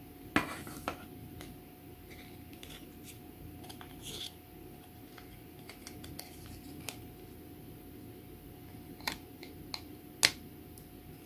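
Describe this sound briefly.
Scattered sharp clicks and snips of small plastic model-kit parts being handled and worked, over a faint steady hum.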